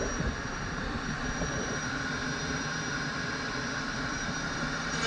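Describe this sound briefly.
Handheld router running steadily with a high motor whine as it is pushed along the rail of a surfboard profile jig, cutting the blank. A lower hum from the cut comes and goes in several stretches, with a couple of short knocks.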